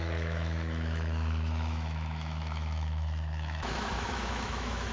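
Light propeller airplane engine giving a steady, even drone. About four seconds in it cuts abruptly to a Piper Cherokee taxiing close by, its engine and propeller at low power under a rough, broad hiss.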